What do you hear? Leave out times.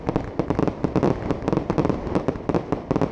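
Aerial fireworks firing and bursting.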